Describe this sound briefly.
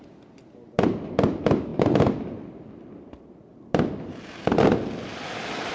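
A 36-shot consumer firework cake firing, its shots going off in quick clusters of sharp bangs. Between the clusters come stretches of hissing noise.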